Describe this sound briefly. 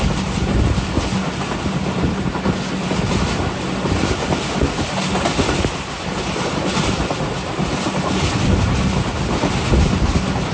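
Passenger train running at speed, heard from on board: a steady rumble and rush from the coaches, with the wheels clattering irregularly over rail joints.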